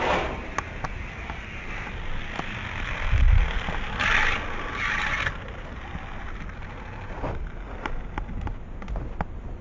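Hot Wheels Fast-Ism die-cast car rolling along a long orange plastic track: a faint running rattle with scattered sharp clicks. A low thump comes about three and a half seconds in.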